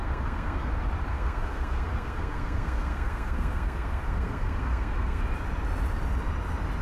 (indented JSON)
{
  "title": "Binckhorst, Laak, The Netherlands - by the train tracks",
  "date": "2012-03-02 16:15:00",
  "description": "recorded with binaural DPA mics and Edirol R-44",
  "latitude": "52.07",
  "longitude": "4.34",
  "timezone": "Europe/Amsterdam"
}